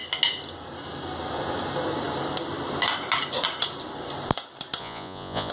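Mustard seeds sizzling as they hit hot sesame oil in a pot, with scattered sharp clicks and taps of a steel spoon on the pot and seed tray. There is one loud tap about four and a half seconds in. This is the tempering stage, and the sizzle shows that the oil is hot enough for the seeds to splutter.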